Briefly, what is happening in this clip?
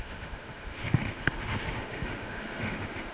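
Wind buffeting the microphone over waves washing up the beach, with a few sharp clicks from handling of the fishing rod and reel.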